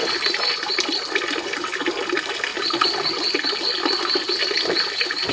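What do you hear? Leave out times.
Water splashing and trickling, with small clicks throughout.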